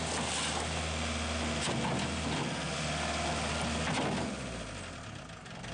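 New Holland LX665 skid steer's turbo diesel engine running at working speed while the tyres crunch and scrub over gravel. About four and a half seconds in, the machine stops, the crunching ends and the engine drops back to a quieter idle.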